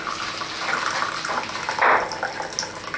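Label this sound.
pouring liquid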